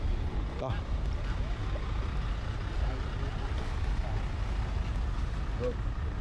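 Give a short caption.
Wind buffeting the microphone of a camera carried along a seafront promenade, a steady low rumble.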